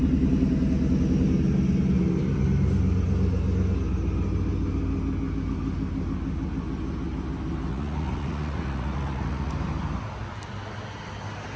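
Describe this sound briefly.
Two short beeps.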